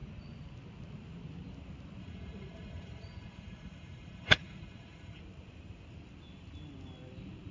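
A single sharp click of a 58-degree wedge striking a golf ball out of the rough, about four seconds in.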